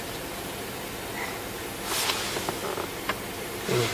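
Low steady hum inside a pickup's cabin, with a brief rustle about two seconds in and a few faint clicks after it.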